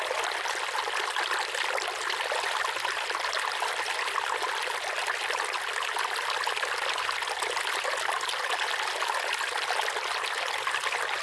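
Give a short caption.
Water running and trickling steadily, an even splashing flow with no breaks.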